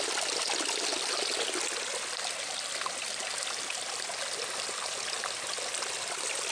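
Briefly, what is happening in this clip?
Steady rushing noise like running water.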